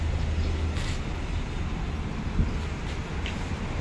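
Wind buffeting the microphone: a steady low rumble with an even hiss over it, and no distinct engine note.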